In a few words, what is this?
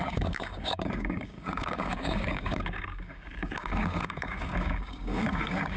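dirt bike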